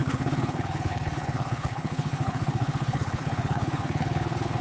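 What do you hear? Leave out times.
Honda Monkey 125's single-cylinder engine, freshly fitted with a 13:1 high-compression stock-bore piston, running just after a cold start. It idles steadily.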